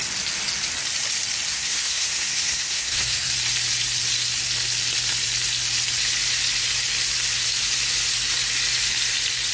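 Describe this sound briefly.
Meatballs sizzling steadily as they fry in a cast iron pan.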